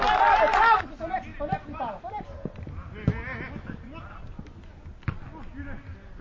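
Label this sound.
voices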